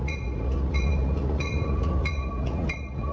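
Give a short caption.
Baldwin-Lima-Hamilton RS-4-TC diesel switcher pulling a passenger train past.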